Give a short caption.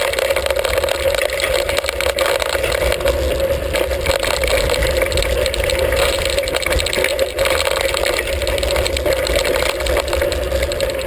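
Hardtail mountain bike ridden over a rocky dirt singletrack, heard through a handlebar-mounted camera: a loud, steady rushing noise with constant rattling and clicking of the bike over the rough ground.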